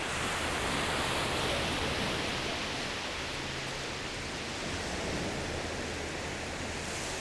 Hunting Island, SC, USA - Hunting Island South Beach
Gentle ocean surf on Hunting Island State Park's south beach. The wind and currents were calmer than usual on this day. People can be heard walking past the rig, and sounds from behind the recorder can be heard.
[Tascam Dr-100mkiii & Primo EM-272 omni mics]
South Carolina, United States